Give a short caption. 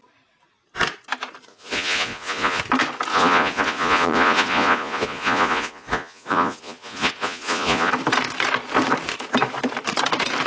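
Hard pink-dyed reformed gym chalk blocks being snapped and crushed by hand.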